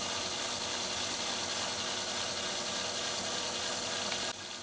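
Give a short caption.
Myford ML7 lathe running with a steady high-pitched whine.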